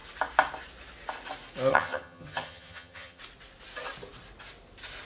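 A few light clicks and knocks as things are picked up and set down on a workbench, the loudest about two seconds in.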